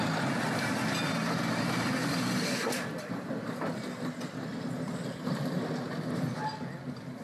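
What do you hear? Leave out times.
Vintage electric tram running past close by: steel wheels rumbling on the rails, with scattered clanks and clicks.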